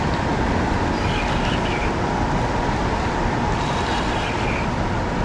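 Steady rush of fast river current running below a dam, with a faint steady hum in it.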